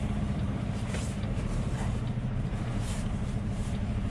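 Semi truck's diesel engine running at low speed while the rig is slowly manoeuvred in reverse, a steady low drone heard from inside the cab.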